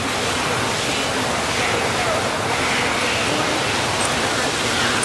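Steady rushing outdoor noise, with a woman's voice speaking faintly beneath it.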